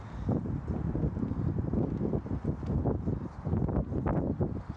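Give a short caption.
Wind buffeting the microphone.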